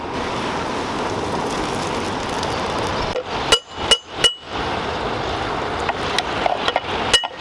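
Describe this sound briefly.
Wood and charcoal fire burning in an open brick pit, a steady hiss with a few light crackles.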